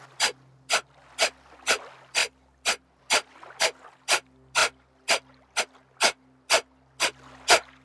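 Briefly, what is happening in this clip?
Breath of fire.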